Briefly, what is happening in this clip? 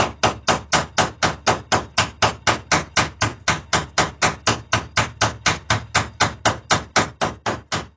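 Hammer riveting the lapped wooden planking of a dory hull. First come scattered knocks and taps.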